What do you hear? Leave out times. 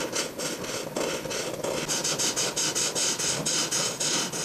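The felt tip of an alcohol-based Touch twin marker scratching across paper in rapid back-and-forth colouring strokes, filling in a shape.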